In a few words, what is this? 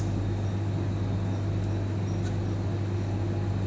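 electrical hum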